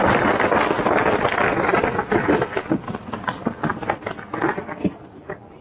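Snowboard sliding over hard-packed snow: a scraping rush with irregular crackling ticks, fading away to near silence over the last couple of seconds.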